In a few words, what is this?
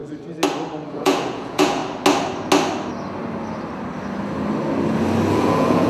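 hammer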